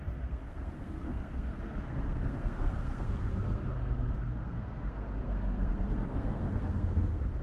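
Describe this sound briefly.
City street traffic.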